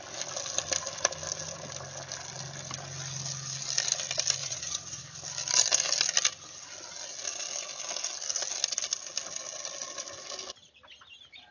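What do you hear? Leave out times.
Chicken pieces frying in hot oil and browned onions in an earthenware pot.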